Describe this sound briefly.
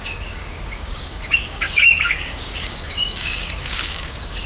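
Wild birds chirping and calling in short scattered bursts over faint open-air ambience.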